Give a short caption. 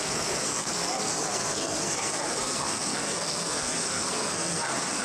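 A steady chorus of summer cicadas: a continuous, high-pitched buzzing drone.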